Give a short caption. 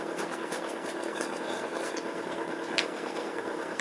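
A steady mechanical hum, with a small Yorkshire terrier working at a bowl over it.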